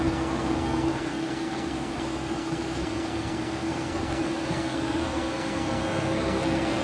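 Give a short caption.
Steady mechanical drone from a parked turboprop airliner, one constant tone with overtones over a wash of rain noise.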